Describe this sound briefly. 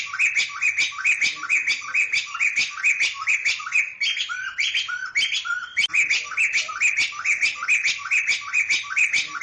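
Sunda laughingthrush (Garrulax palliatus) calling.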